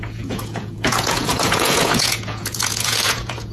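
Crinkling of a Fritos corn chip bag as a hand rummages inside it for chips, in irregular crackles that are densest over about a second in the middle.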